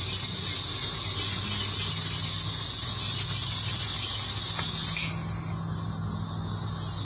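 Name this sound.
insects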